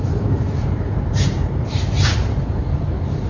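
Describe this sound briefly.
Dried, hardened sand-cement texture being crumbled and let fall by hand on a floor: several short gritty rustling crumbles over a steady low rumble. The material has set stone-hard and barely breaks apart.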